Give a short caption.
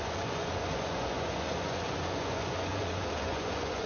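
Live harsh noise wall from a table of effects pedals and a mixer: a loud, dense, unbroken wall of distorted noise with a heavy low rumble.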